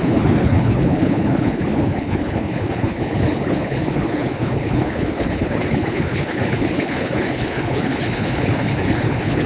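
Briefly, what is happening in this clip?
Ocean surf breaking and washing over a rock breakwater: a steady low rumble with no separate crashes standing out, and wind on the microphone.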